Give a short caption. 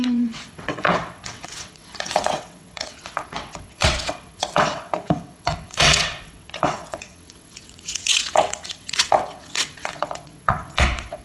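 Chef's knife chopping onion on a wooden cutting board.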